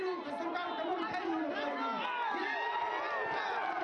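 A crowd of many voices shouting a protest slogan together, answering a man who leads the chant into a microphone.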